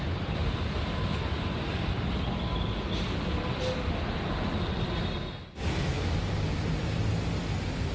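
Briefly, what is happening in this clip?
Steady road traffic at a busway junction: the low rumble of bus and car engines with motorbikes passing.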